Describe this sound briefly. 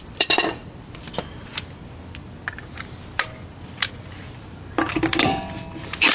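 Clinks and knocks of a cordless impact wrench and its socket being handled against a lug nut.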